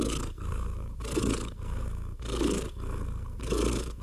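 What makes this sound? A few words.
cat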